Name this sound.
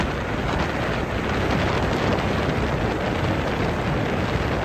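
wind noise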